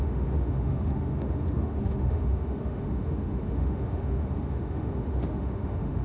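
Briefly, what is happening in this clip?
Steady road and engine noise inside a moving car's cabin, a low rumble with hiss.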